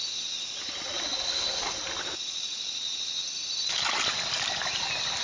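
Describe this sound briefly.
Forest ambience: a steady high insect drone, broken by a few sharp snaps.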